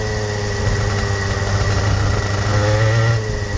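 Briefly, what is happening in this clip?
Rotax Max Junior 125cc two-stroke kart engine heard onboard, its revs climbing on the straights and falling into the corners several times.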